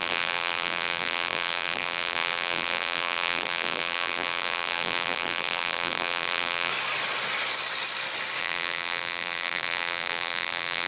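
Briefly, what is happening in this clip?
An engine running steadily under a loud, even hiss.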